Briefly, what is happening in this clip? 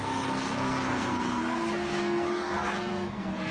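Drift car's engine revving, its pitch rising and falling again and again as the car slides through the course, with tyres squealing and skidding.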